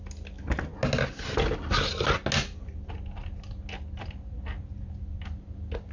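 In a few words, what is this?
handling noise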